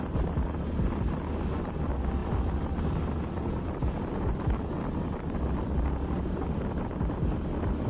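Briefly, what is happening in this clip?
Motorcycle cruising at a steady speed, its engine running under loud, even wind noise on the microphone.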